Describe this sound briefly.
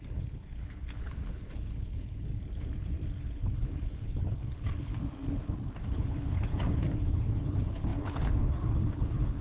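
Mountain bike riding down a dirt trail: wind buffeting the microphone and tyres rolling over dirt, with a steady hum throughout and frequent clacks and rattles as the bike goes over bumps.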